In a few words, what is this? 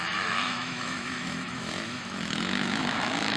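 dirt bike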